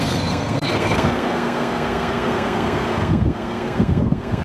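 Street traffic with the steady drone of a heavy diesel engine, likely the passing bus. About three seconds in, the drone gives way to wind buffeting the microphone.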